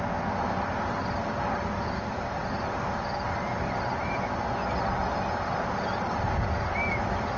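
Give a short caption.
Steady outdoor background noise with a few faint short chirps.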